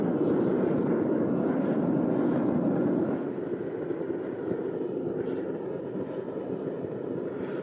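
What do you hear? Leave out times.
Propane-fired backyard foundry furnace running: the burner's steady roar while it melts aluminium in the crucible.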